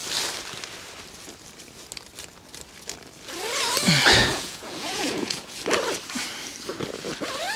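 A tent door zipper being drawn open in rasping pulls, loudest a little past the middle, with nylon fabric rustling as the inner door is handled.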